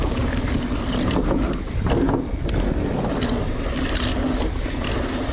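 Wind rushing over a riding action camera's microphone, with mountain-bike tyres rolling over a loose, rocky dirt trail. A few short rattles come from the bike jolting over bumps.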